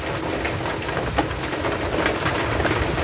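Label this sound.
rain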